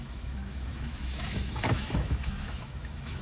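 Low, steady cabin rumble of a Ford F-150 Lightning electric pickup moving off slowly, with a single click about one and a half seconds in.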